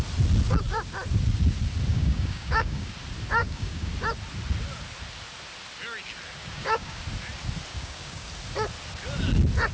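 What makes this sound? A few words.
dog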